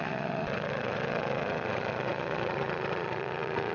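Riding lawn mower's small engine running steadily, its note changing abruptly just under a second in.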